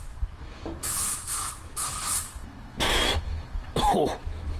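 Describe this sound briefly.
Aerosol can of tick repellent sprayed in many short hissing bursts, in three quick clusters.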